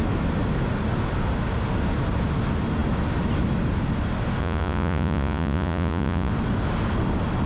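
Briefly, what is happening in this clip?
Motorbike riding along at a steady pace: even engine and road noise mixed with wind on the microphone.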